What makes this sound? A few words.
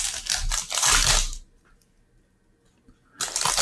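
card pack wrapper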